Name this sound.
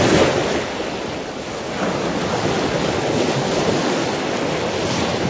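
wind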